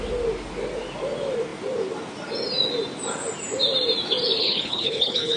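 Birds calling outdoors: a low call repeated about twice a second, joined in the middle by higher chirps and a trill from a second bird.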